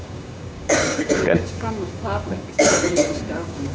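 A person coughing twice, about a second in and again near three seconds, with faint speech from the room between the coughs.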